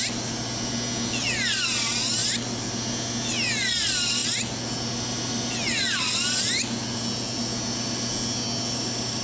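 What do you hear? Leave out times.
Electric nail drill with a cylinder bit grinding gel off a fingernail: a steady motor hum under repeated whining strokes, each dipping and rising in pitch.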